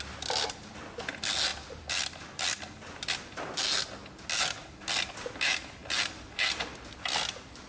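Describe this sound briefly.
Ratchet spanner clicking in quick runs of short back-and-forth strokes as the clutch cover bolts of a Massey Ferguson 135 dual clutch are drawn down, clamping the pressure plate to the flywheel.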